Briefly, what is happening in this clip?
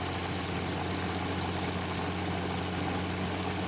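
Rolls-Royce Merlin 27-litre V12 aero engine running at a steady speed through its short open exhaust stubs while it turns its propeller.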